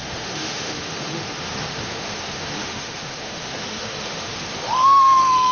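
Waterfall pouring into a rock pool, a steady rush of water. About four and a half seconds in, a high whistle-like tone rises and holds for about a second.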